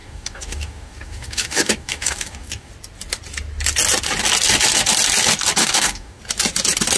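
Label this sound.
plastic bag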